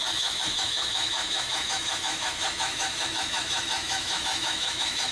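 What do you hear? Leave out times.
Märklin H0 model freight train running past on the layout.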